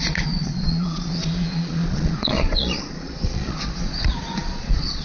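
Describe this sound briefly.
Birds chirping, with a few sharp clicks and knocks from handling the motorcycle's clutch lever and cable.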